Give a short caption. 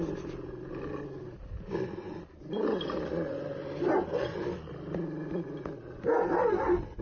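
Kangal shepherd dogs growling at each other, low and nearly without a break.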